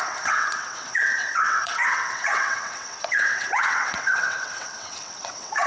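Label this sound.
dog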